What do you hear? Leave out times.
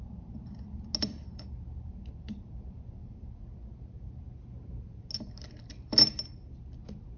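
Scattered clicks and clinks of flat glass gems: they knock against each other and the glass cup as they are picked out one at a time, and tap as each is set down on a card on a plastic tray.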